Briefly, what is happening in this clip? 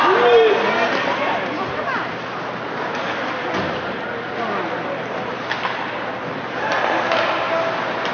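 Ice hockey play in an indoor rink: a steady scrape of skates on the ice with scattered sharp clacks and knocks of sticks, puck and boards, under shouting from spectators and players.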